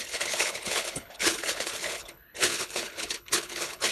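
Aluminium foil crinkling and crackling as it is pressed and crimped down around the rim of a bowl, in three stretches with short pauses between.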